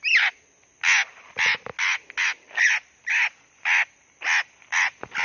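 Harsh, rasping bird calls repeated in a regular series, about two a second.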